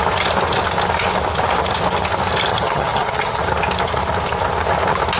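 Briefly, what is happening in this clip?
Fireplace fire crackling: frequent irregular sharp pops and snaps over a steady soft rushing noise.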